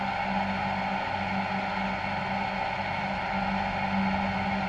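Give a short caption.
Steady drone of a ship's engines and machinery heard from the deck.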